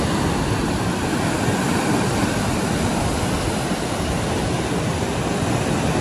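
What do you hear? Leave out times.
Steady rush of ocean surf.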